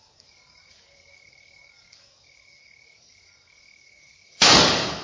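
A Top Tiger foil bomb firecracker going off with a single very loud bang near the end, which rings away over about a second. Before it, a faint steady high chirping in the background.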